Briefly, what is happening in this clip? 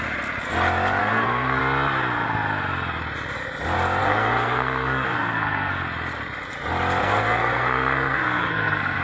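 Brush cutter engine, fitted with a wheat-reaping attachment, running hard while cutting standing wheat.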